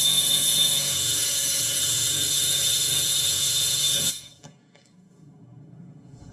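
Coil tattoo machine running with no tape under the armature bar, its bare armature striking the coil: a loud, steady buzz that cuts off suddenly about two-thirds of the way through. This is the undamped noise that tape on the underside of the armature is meant to reduce.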